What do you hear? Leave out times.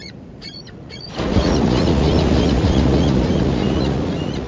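Ocean wave sound track.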